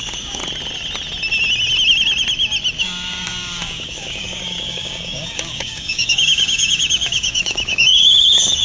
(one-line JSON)
{"title": "United States Minor Outlying Islands - Laysan albatross dancing ...", "date": "2012-03-12 19:01:00", "description": "Sand Island ... Midway Atoll ... Laysan albatross dancing ... upwards of eight birds involved ... birds leaving and joining ... lavalier mics either side of a fur covered table tennis bat ... think Jecklin disc ... though much smaller ... background noise ... they were really rocking ...", "latitude": "28.22", "longitude": "-177.38", "altitude": "9", "timezone": "Pacific/Midway"}